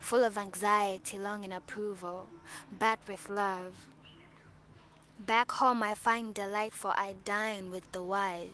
Showgrounds, Lusaka, Zambia - Yvonne Sishuwa aka Winter celebrates her ancestry place, her country, and her grandmother…
We were making these recordings while sitting in a beautiful public garden ay Showgrounds; you’ll hear the birds and the sound of a pond in the background.
Yvonne is a student at UNZA and poet member of Bittersweet poetry Zambia.